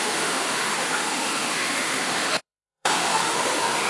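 Steady rushing of falling water from water-park fountains, such as a mushroom-shaped umbrella fountain pouring onto a splash pad. The sound drops out completely for about half a second, roughly two and a half seconds in, then resumes unchanged.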